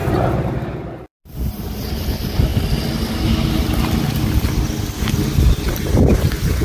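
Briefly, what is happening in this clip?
An aircraft flying overhead: a steady engine drone whose pitch shifts slowly.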